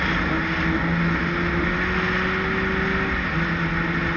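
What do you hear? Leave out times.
Snowmobile engine running under way at a steady cruise, its pitch wavering a little with the throttle.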